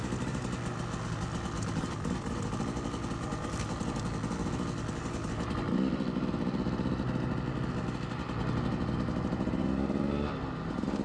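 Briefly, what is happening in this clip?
Off-road vehicle engines revving, their pitch rising and falling again and again as they ride.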